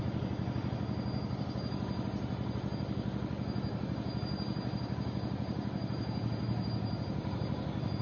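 A machine running steadily, with a fast, even pulsing hum and a thin high whine above it.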